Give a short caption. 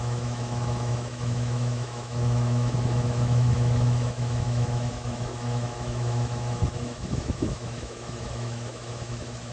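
Steady low mechanical hum with several fainter overtones above it, unchanging throughout.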